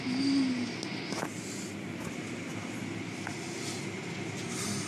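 Automatic car wash heard from inside the car: a steady rush of spray and cloth brushes working over the body and windows, with a few sharp taps.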